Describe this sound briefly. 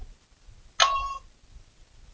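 A handful of faint, scattered clicks and light metallic taps as a PlayStation 4's metal shield and its loose screws are handled.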